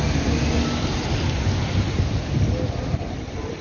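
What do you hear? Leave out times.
Cars and a small truck passing close by on a wet road: engine rumble under the hiss of tyres on the wet surface.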